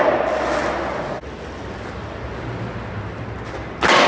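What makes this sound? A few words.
skateboard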